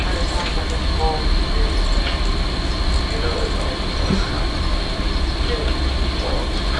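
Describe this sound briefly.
Steady low room rumble and a faint steady high-pitched whine, with light clicks and rustles from hands handling ribbon and a hot glue gun, and faint murmured voice fragments.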